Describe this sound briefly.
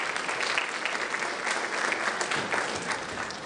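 Audience applauding.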